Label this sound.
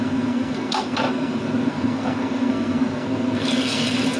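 frying egg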